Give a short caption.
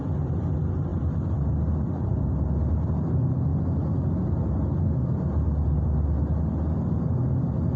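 Steady low rumble of a motor vehicle running, with a few faint clicks.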